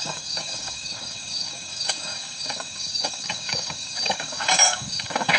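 Crickets chirping in a steady pulsing trill over footsteps on a dirt path, with a few louder knocks near the end as a wooden door is pushed.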